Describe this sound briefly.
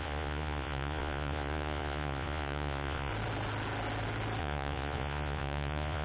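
1987 BMW R80RT's air-cooled flat-twin engine running steadily at road speed, heard from a camera mounted on the engine bar, mixed with heavy wind noise on the microphone.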